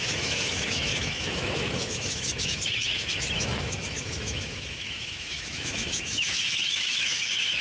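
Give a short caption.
A large flock of budgerigars chattering and chirping, a dense, continuous twitter.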